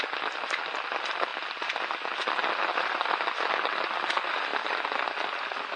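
Steady rain falling, with many small drops ticking densely on a surface.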